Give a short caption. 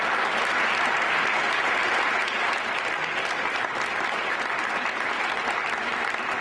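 Audience applauding.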